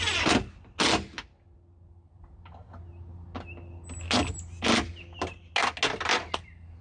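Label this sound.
impact driver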